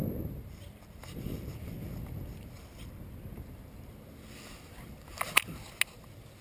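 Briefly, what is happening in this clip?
Wind buffeting the microphone in uneven gusts.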